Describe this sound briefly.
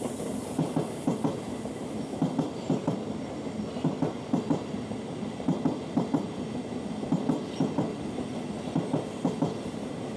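A Thameslink Class 700 electric multiple unit passing close and running away.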